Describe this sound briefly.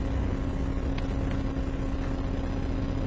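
Room tone: a steady hum with a constant low drone and hiss, unchanging throughout, with a few faint ticks scattered through it.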